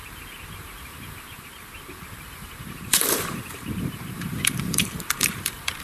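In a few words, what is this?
air rifle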